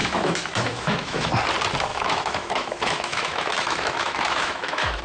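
Plastic pre-liner sheeting crinkling and rustling in a continuous dense crackle as it is handled and drawn over a resin-soaked liner.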